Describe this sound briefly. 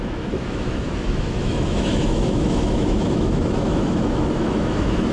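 Wind buffeting the microphone along with breaking surf at the shore.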